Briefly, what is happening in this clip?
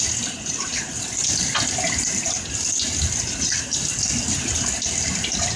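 Bathroom sink tap running, with irregular splashing as things are rinsed under the stream.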